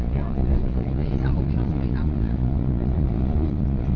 Putuo District, Shanghai - Line 4 (Shanghai Metro)
from Caoyang Road Station to Zhongshan Park Station, Broadcasting messages on the train, Binaural recording, Zoom H6+ Soundman OKM II
Shanghai, China, 23 November 2013